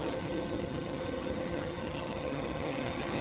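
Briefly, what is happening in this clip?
MTR East Rail line MLR electric multiple unit (Metro-Cammell stock) passing a station platform at speed without stopping. Its wheels on the rails make a steady, loud rumble with a constant droning tone running through it.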